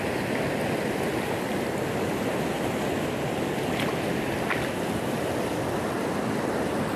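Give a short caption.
A steady outdoor rush of wind and flowing floodwater.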